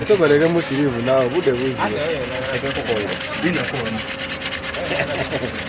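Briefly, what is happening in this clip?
A hand rubbing and smoothing a metal head gasket down onto a diesel engine block, a dry, continuous rubbing, with voices talking in the background.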